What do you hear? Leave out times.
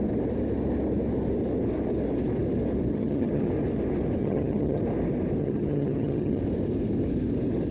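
Yamaha Ténéré 700's parallel-twin engine idling.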